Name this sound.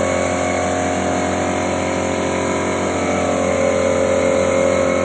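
power tool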